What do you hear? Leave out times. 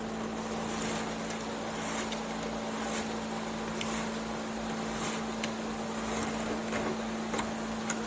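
A steady low electrical hum with hiss.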